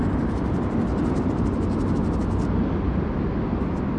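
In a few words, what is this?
toothbrush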